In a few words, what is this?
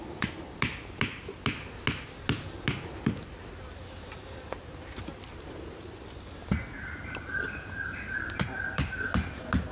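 hammer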